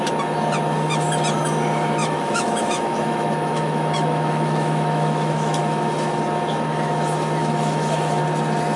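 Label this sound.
airliner cabin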